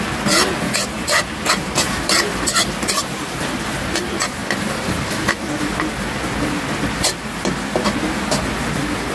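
Spatula knocking and scraping against a wok while pineapple chunks are stirred in boiling sugar syrup: a quick run of sharp clicks in the first three seconds, then scattered knocks, the loudest a little past seven seconds. Under them, the steady bubbling hiss of the boiling syrup.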